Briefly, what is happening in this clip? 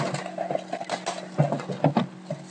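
Hands unwrapping and handling a sealed cardboard box of trading cards: irregular crinkling and rustling of plastic wrap and cardboard with a few small knocks, over a steady low hum.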